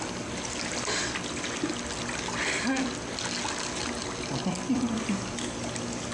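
Swimming-pool water trickling and lapping around people moving in it, with faint voices in the background.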